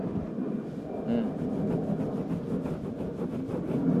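Hands rubbing skin on skin close to the microphone: one hand scraping back and forth over the palm of the other in a self-massage, a steady rough rustle.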